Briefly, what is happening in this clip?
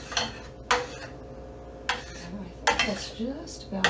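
Metal spoon stirring melted chocolate and butter in a small stainless steel saucepan, scraping steadily around the pan.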